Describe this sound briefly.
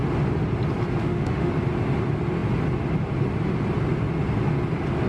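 Airliner cabin noise in flight: a steady, even low rumble and rush of engines and airflow.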